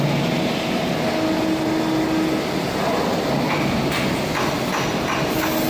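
Servo CNC press brake running with a steady hum, a short steady whine twice, and an irregular run of sharp clicks starting a little past halfway.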